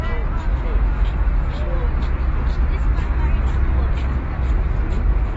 the Bund, Shanghai - environmental sounds
sound of the Boat traveling through, Many tourists, In the back of the clock tower chimes, Binaural recordings, Zoom H6+ Soundman OKM II